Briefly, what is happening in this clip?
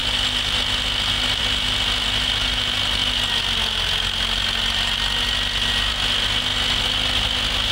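McCormick W-6 tractor's four-cylinder engine running steadily under belt load, driving a threshing machine through a long flat belt.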